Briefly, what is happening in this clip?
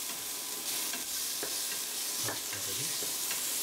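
Tomato pieces, onions and curry leaves sizzling in hot oil in a steel pan while being stirred, with a steady loud hiss and scattered clicks and scrapes of the utensil against the pan.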